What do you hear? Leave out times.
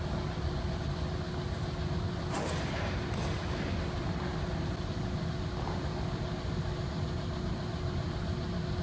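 Steady machinery hum with a fixed low tone in an ice rink.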